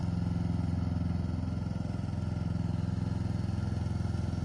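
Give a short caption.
Remote-control tracked brush cutter mower running steadily, its engine and cutter going as it works through tall dry grass.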